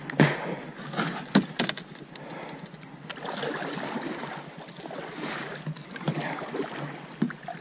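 Kayak being paddled: the paddle blades dip and splash in the water, with a few sharp knocks scattered through.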